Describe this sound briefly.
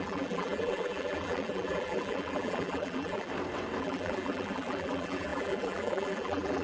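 Optimum metal lathe running steadily with its chuck and workpiece spinning.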